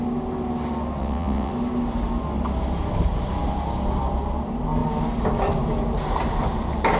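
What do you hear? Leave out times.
Komatsu PC160 excavator's diesel engine and hydraulics working steadily as the boom and bucket dig, heard from inside the cab.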